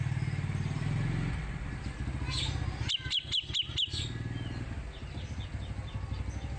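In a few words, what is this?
bulbul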